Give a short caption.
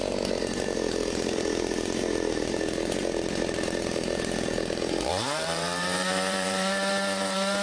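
Chainsaw running steadily in a cut.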